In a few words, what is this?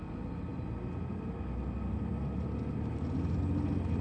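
bus engine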